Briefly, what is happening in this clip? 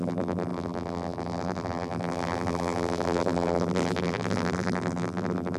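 Engines running steadily.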